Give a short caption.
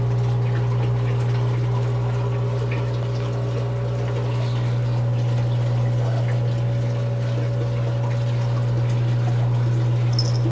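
Saltwater reef aquarium's pumps and circulating water: a steady low hum with water trickling and pouring.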